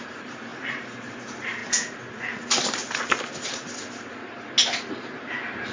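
Sheets of paper being handled and slid across a tabletop: several brief rustles, a cluster of them around the middle and another sharp one near five seconds.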